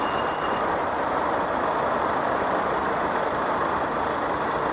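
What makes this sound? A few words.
crossing signal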